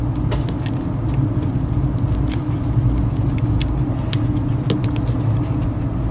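A steady low hum throughout, with scattered small clicks and taps as the display's flex-cable connector is handled and pressed onto the phone's board. The sharpest click comes right at the start and another about five seconds in.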